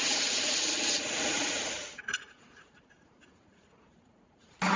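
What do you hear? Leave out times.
Drill with a countersink bit cutting into steel flat bar in short runs.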